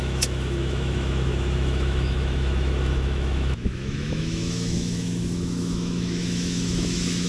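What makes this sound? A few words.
aircraft engine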